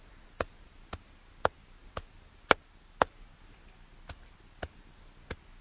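A hand-held stone pounding green chillies into a paste, striking at a steady rhythm of about two blows a second, a few of them harder.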